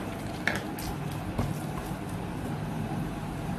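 Hands mashing soft cooked aubergine, tomato and potato in a plastic bowl, with a few light clicks, over a steady low background hum.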